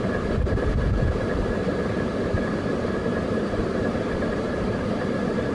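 Steady low background hiss with a faint high whine, and a few soft low thumps about a second in, typical of a handheld camera being shifted slightly.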